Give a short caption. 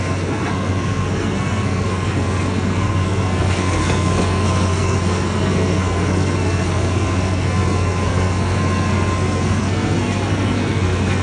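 Hitachi hydraulic excavator's diesel engine running steadily as it works its boom.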